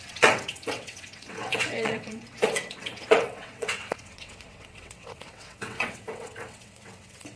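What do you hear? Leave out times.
Puri dough deep-frying in hot oil in an aluminium kadai.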